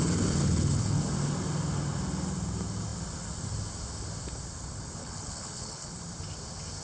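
A passing engine's low hum, loudest at the start and fading away over the next few seconds, over a steady high-pitched hiss.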